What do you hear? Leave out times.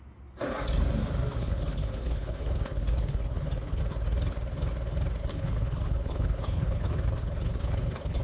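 Farmall A tractor's four-cylinder gasoline engine starting.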